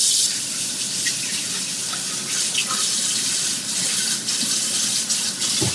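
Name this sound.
water tap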